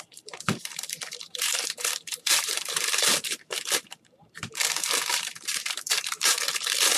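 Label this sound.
card pack wrapper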